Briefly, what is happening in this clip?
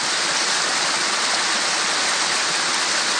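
Spring-fed stream rushing and splashing over boulders in small cascades, a steady noise.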